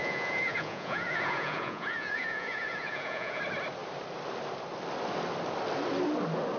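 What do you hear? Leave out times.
Tropical thunderstorm: heavy rain with rumbling thunder swells.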